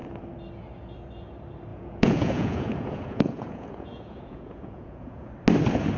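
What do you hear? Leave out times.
SU 002-84 wedding fireworks cake (84 shots, 30 mm and 63 mm) firing single shells.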